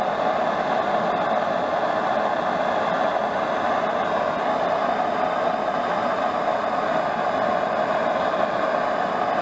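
Gas blowtorch flame hissing steadily at an even level as it heats a small steel spring red-hot to soften it for bending.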